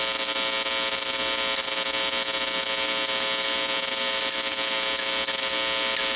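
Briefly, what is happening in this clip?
VLF natural-radio receiver audio: sferics, irregular crackling clicks from distant lightning, over a steady power-line hum with many overtones.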